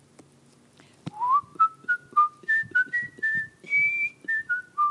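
A person whistling a short tune: about a dozen quick, clear notes stepping up and down, starting about a second in with a rising first note just after a sharp click.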